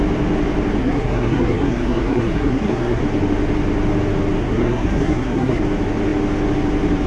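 A steady mechanical hum over hiss, holding a low tone.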